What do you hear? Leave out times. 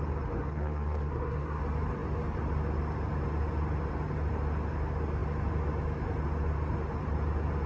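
Steady, loud airliner cabin noise in flight: an even low rumble of engines and rushing air with no change in pitch.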